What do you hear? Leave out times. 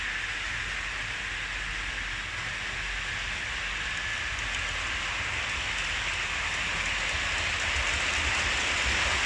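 Märklin H0 model trains running on metal track.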